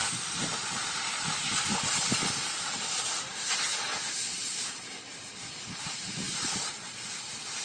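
Gas cutting torch hissing steadily as its jet cuts into a steel rail, with crackling from the molten metal spraying off. The hiss eases a little about halfway through.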